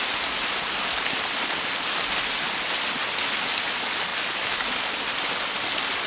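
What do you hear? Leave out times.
Tiny waterfall splashing in a steady, even rush of falling water, bright and hissy rather than deep, with no breaks or changes.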